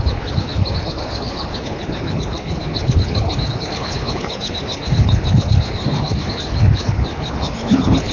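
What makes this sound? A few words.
animal chirping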